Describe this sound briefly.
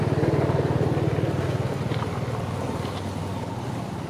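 A motor vehicle passing at a distance.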